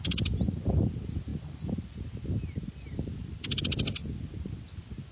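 Crackling rustle of leaves and nest twigs as an adult streak-eared bulbul moves about at the nest feeding its chicks, with many short high rising bird chirps over it. Two brief buzzy rattles come near the start and about three and a half seconds in.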